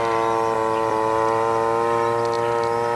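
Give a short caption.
RCGF 30cc single-cylinder two-stroke gas engine with a Pitts-style muffler and an 18x8 prop, running in flight on an RC aerobatic plane. It is a steady drone whose pitch rises and dips slightly as the throttle and the manoeuvres change.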